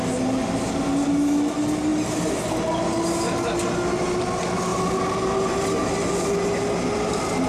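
MTR M-Train electric multiple unit accelerating away from an underground platform. The traction motors give a howling whine that rises steadily in pitch over the rumble of the wheels on the rails.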